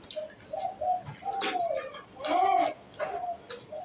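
Close-miked eating sounds of rice and curry eaten by hand: wet lip smacks and chewing clicks, mixed with short low hums or coo-like sounds, loudest about halfway through.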